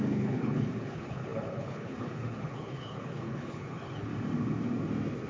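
A marker writing on a whiteboard, with a couple of faint short squeaks, over a steady low rumble that swells at the start and again near the end.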